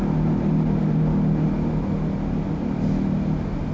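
A steady low hum with a faint hiss over it, room background noise picked up by the microphone, easing off slightly over the few seconds.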